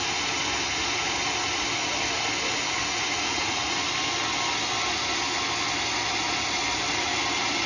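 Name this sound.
sawmill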